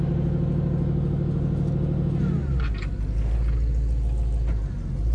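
Tow truck's engine running steadily at raised speed. About two and a half seconds in it drops to a low idle, then picks back up near the end. A few light clicks come as it drops.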